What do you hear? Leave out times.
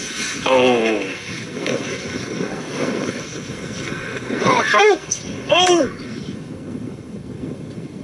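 A steady low rumble of wind and vehicle, broken by startled human cries.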